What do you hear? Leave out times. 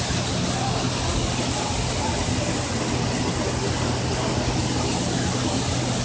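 Steady rush of falling water from the memorial's granite waterfalls, with a low steady hum underneath.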